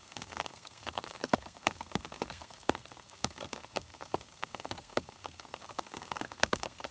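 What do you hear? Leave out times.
Rain falling on an umbrella: many sharp, irregular taps of single drops striking the canopy over a steady hiss of rain.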